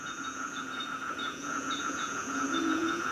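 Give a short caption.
Night chorus of crickets and other insects.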